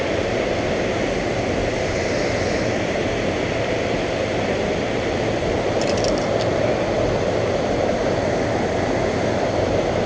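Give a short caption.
Steady rush of river water pouring over a low dam and running over rocks, an even noise that holds at one level throughout.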